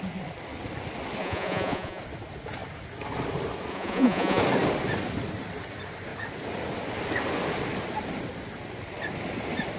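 Sea waves washing in, the surf swelling and easing every few seconds, with some wind on the microphone.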